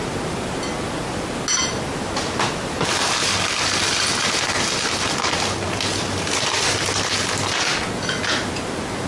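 Thin plastic bag crinkling in uneven bursts as crushed Oreo crumbs are shaken out of it into a glass bowl, after a single sharp click a little under two seconds in.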